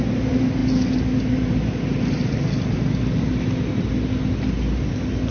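Road traffic going by: a steady engine and tyre rumble with a low hum.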